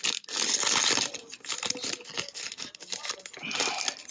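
Foil trading-card pack crinkling and tearing as it is ripped open by hand, loudest in the first second or so, then lighter crinkling.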